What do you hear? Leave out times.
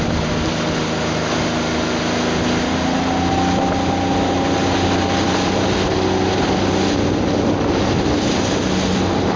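Motorboat engine running steadily.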